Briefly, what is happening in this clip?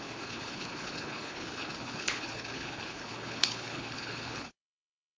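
Scissor-type pet nail clippers snipping a cat's claws: four short, sharp clicks.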